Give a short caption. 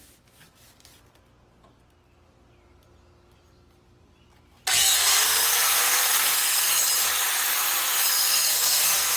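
Angle grinder sharpening the edge of a steel lawn mower blade: after a few light handling clicks.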